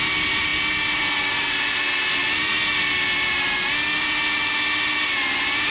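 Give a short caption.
FPV quadcopter's motors and propellers whining steadily up close, from the GoPro mounted on the drone. The pitch wavers gently up and down as the throttle changes.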